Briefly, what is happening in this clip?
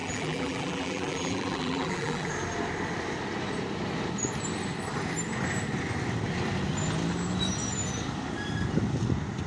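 Mixed road traffic passing one vehicle after another on a hairpin bend: cars, a pickup truck and motorcycles.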